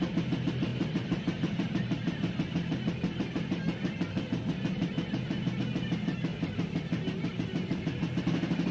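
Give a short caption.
Lo-fi cassette demo recording of raw death/black metal: heavily distorted guitars over fast, even drumming.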